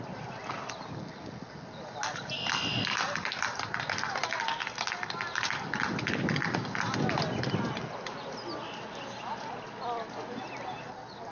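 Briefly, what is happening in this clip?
Horse's hoofbeats on a sand arena under the murmur of people talking.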